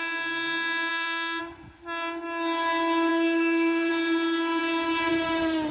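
Electric multiple-unit (EMU) local train's horn sounding two long, loud blasts as the train runs through the station at speed without stopping. The second blast drops slightly in pitch near the end as the train passes, and the rushing rumble of the wheels and carriages builds up under it.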